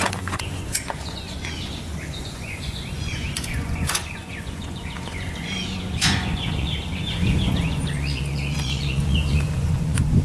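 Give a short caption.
Birds chirping and calling over a steady low hum, with a few sharp clicks.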